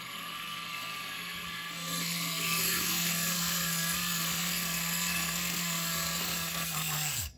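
Hong Nor nitro glow engine of an RC buggy idling at a steady pitch, then dying with a quick fall in pitch about seven and a half seconds in as it is shut off.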